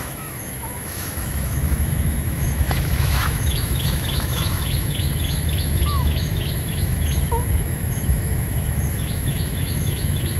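Outdoor ambience: a steady low rumble and a constant high whine, with a rapid series of short high chirps, about four a second, in the middle and again near the end.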